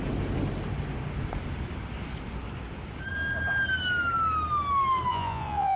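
Emergency vehicle siren, heard after about three seconds of steady rain hiss: one tone that holds briefly, then glides steadily down in pitch for over two seconds and cuts off suddenly.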